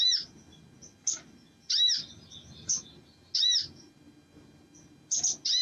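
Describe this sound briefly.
Male sunbird singing.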